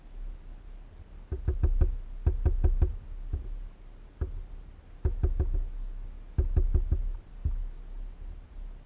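A small bird pecking at a hanging seed feeder: sharp knocks in quick runs of three or four, with single knocks in between.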